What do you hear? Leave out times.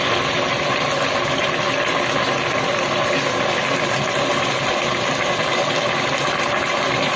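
Jackfruit in coconut milk simmering and sizzling in a metal pot on the stove.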